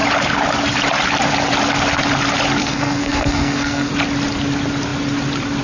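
Light, irregular splashing of shallow water as dogs wade and a push pole works beside a small wooden dory, over a steady low hum.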